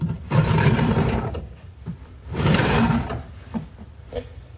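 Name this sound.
knife sharpening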